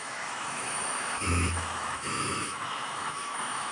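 Bosch Unlimited 7 cordless stick vacuum's handheld motor unit running at high suction with a steady high-pitched whine. The whine lifts slightly twice, about one and a half seconds in and again near two and a half seconds.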